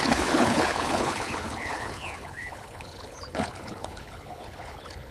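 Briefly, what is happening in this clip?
A large dog wading into a pond and swimming.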